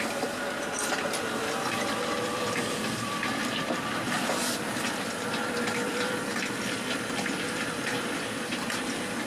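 Model railway goods train running: a rake of wagons clicking irregularly over the rail joints, over a steady electric motor hum.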